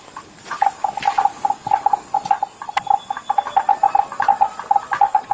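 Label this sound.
water buffalo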